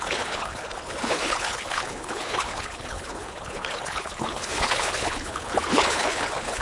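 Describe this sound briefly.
Running river water.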